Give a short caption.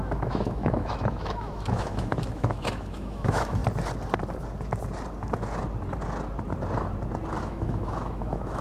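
A show-jumping horse's hooves at the canter on sand arena footing: a steady rhythm of footfalls, each stride hitting the ground in turn, over a low outdoor rumble.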